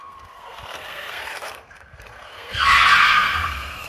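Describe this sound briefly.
Small electric motor and gears of a 1/18 Carrera Mario Kart RC car whining as it drives on asphalt, the pitch rising and dipping with the throttle.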